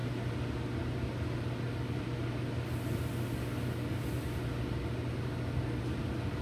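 Steady low hum, with two short high-pitched hisses about two and a half and four seconds in: a soldering iron sizzling as it meets acid-fluxed galvanized sheet steel.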